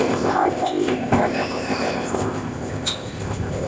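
A group of people walking and chattering, several voices overlapping without clear words, with a few sharp clicks that fit footsteps.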